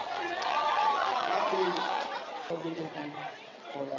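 A crowd of wedding guests talking over one another in unintelligible chatter, with one high voice carrying over the others in the first two seconds.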